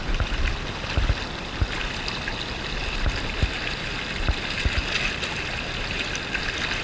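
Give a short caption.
Shallow river current running steadily.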